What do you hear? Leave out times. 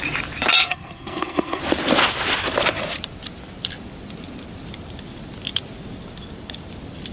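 Camp cooking gear being handled: scattered rustling, metallic clicks and clinks as a gas canister stove and a metal pot are put together, with long quiet pauses between.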